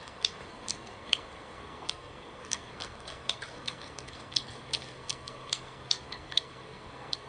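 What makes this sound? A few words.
chewing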